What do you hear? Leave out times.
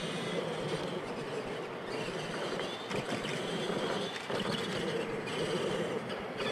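Several electric R/C monster trucks racing on dirt: their motors and gears whine, rising and falling with throttle, over tyre and dirt noise.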